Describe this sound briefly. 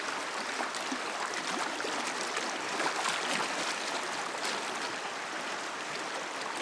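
Shallow river water rushing over a rocky bed: a steady hiss of moving water.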